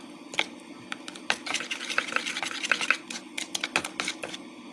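A plastic scoop stirring and tapping in a bowl of pancake batter: irregular light clicks and knocks, busiest about two seconds in. A steady low hum runs underneath.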